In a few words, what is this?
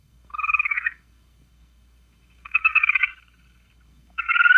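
animal call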